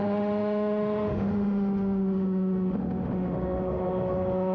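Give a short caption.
Sport motorcycle engine at track speed, its pitch falling as it slows and rising as it accelerates, with brief breaks in the note at gear changes several times. Wind rushes over the microphone.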